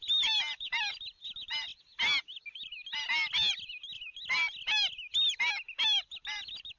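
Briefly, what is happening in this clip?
A flock of white-headed (pied) stilts giving short, sharp yapping calls, over and over.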